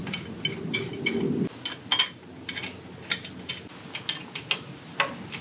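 Irregular metallic clinks and taps as the steel tube frame parts and hardware of a glider chair are handled and fitted together by hand.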